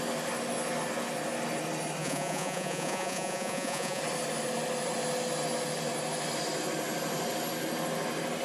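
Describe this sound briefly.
Bell 206 JetRanger's Allison 250 turboshaft running on the ground with the rotor turning: a high turbine whine over a lower steady hum.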